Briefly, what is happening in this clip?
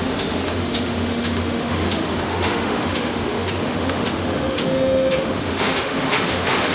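Sany hydraulic excavator's diesel engine running with a steady low hum, under scattered sharp clinks of rock.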